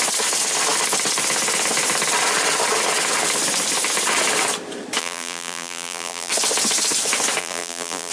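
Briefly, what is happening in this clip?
A cloth being rubbed quickly back and forth over a steel plane iron, giving a hissing scrub.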